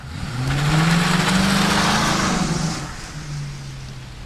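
2004 Mercury Grand Marquis's 4.6-litre V8 accelerating hard away on wet pavement, the engine note rising within the first second, holding, then easing off about three seconds in. A loud hiss of tyres on the wet surface comes with it. It is a launch to test the newly installed Trac-Lok locking rear differential.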